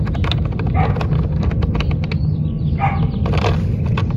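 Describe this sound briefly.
Quick, irregular plastic clicks of the pressure-setting dial on a DeWalt 20V cordless tire inflator as it is turned to raise the target pressure.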